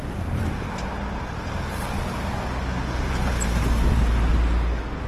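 City avenue traffic, with a motor vehicle's low engine rumble swelling and at its loudest about four seconds in.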